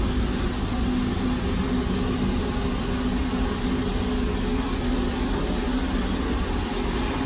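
Steady drone of a ferry under way, heard inside the ship: engine hum and ventilation, with a couple of held tones under an even hiss.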